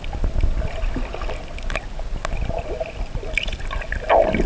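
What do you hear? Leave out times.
Muffled water sloshing and gurgling around a camera held underwater, with a few louder swells.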